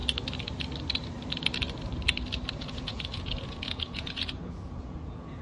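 Rapid, irregular keyboard-typing clicks that stop suddenly about four and a half seconds in, over a low steady rumble.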